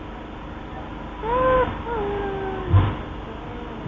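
A cat meowing twice: a short arched meow about one and a half seconds in, then a longer one that slides down in pitch. A dull thump follows, about three seconds in.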